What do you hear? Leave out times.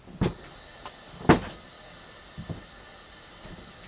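Scattered knocks and clinks of metal parts and tools being handled at a workbench.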